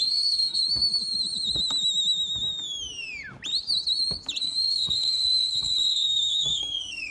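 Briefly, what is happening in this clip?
Pigeon keeper's loud human whistle calling to his flying flock.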